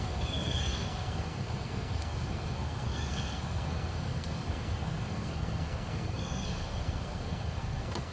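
A woodland bird giving a short call about every three seconds over a steady low hum, with one sharp click near the end.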